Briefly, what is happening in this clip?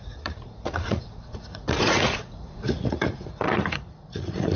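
Small plywood risers knocking and clattering against each other and the table as they are picked up and stacked into a cardboard box: irregular wooden clacks and knocks, some louder than others.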